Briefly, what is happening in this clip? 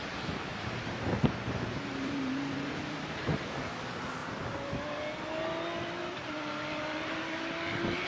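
Off-road competition race car's engine under hard acceleration, its pitch climbing and dropping as it changes gear and lifts off through the corners.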